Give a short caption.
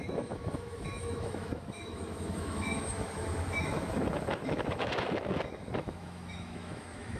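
Caltrain diesel locomotive and bilevel gallery coaches passing close below, the wheels rumbling over the rails with a thin, high wheel squeal.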